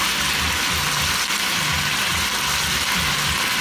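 Sliced sausage with onions and bell peppers sizzling steadily in a stainless steel pot as it fries.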